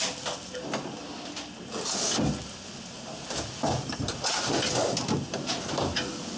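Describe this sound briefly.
Irregular knocks and thumps with rustling from someone moving about inside a small sailboat's cabin and handling a handheld camera.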